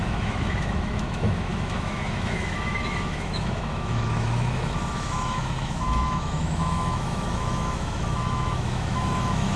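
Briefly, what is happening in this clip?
Diesel engines of heavy earthmoving machines, a Caterpillar 631E wheel tractor scraper loading among them, running with a steady drone.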